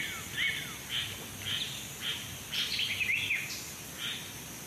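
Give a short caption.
A songbird singing.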